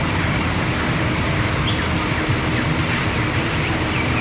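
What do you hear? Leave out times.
Steady rushing roar of a waterfall.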